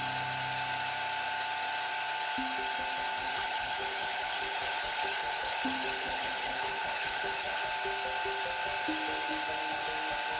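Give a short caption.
Small bench drill press running up to a steady whine.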